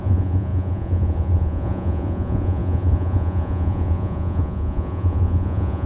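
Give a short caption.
Motorboat engine running at a steady speed: a constant low drone that holds one pitch throughout.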